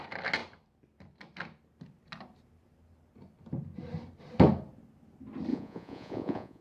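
Close handling noise from fingers rubbing and tapping on the recording device near its microphone, with scattered clicks and one sharp knock about four and a half seconds in.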